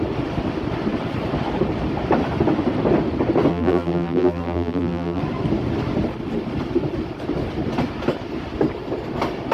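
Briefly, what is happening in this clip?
Passenger train running, heard from the coach: a steady rumble with the wheels clattering over the rails in a continual clickety-clack.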